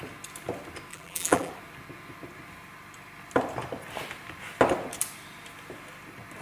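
Handling clicks and knocks of small parts as caps and fittings are worked by hand onto a pedal box's master cylinders, with three sharper knocks about one and a half, three and a half and four and a half seconds in.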